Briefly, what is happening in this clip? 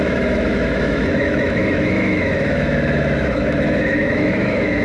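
Honda Africa Twin's parallel-twin engine running while riding off-road, its revs rising and falling.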